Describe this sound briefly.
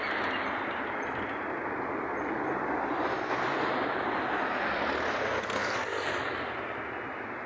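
Steady road and wind noise from riding in a moving vehicle.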